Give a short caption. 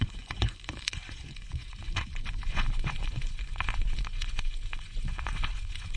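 Underwater sound picked up by a diving camera.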